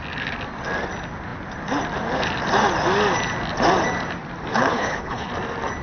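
Radio-controlled model boat's motor being blipped as the boat slows on the water: about five short whines that rise and fall in pitch, between about one and a half and four and a half seconds in, over a steady hiss.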